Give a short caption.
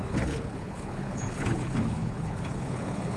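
Automated side-loader garbage truck running close by while its hydraulic arm grabs, lifts and dumps wheeled trash carts. A steady diesel drone runs under repeated knocks and clattering from the carts and the falling trash.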